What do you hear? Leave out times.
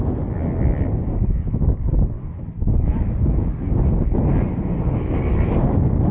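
Enduro motorcycles running on a dirt course.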